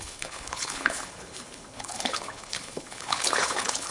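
Wooden stirring stick churning and scraping a batch of JADAM sulfur (sulfur, caustic soda and water) as it dissolves in the heat of the reaction: liquid sloshing with scattered knocks, and a low thump right at the start as the stick strikes the bottom.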